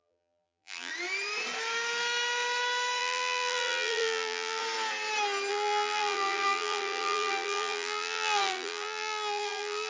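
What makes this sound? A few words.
trim router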